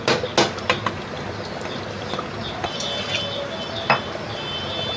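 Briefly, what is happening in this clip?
Thick cooked lentils (dal) poured from metal pots into an aluminium pressure cooker.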